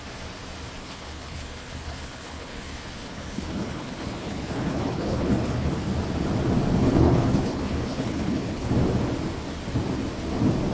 thunder noise 003
single thunder burst with light rain
field-recording, thunder